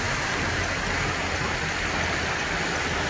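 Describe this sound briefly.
Steady road noise heard from inside a moving car: a low rumble of engine and tyres with a broad hiss over it.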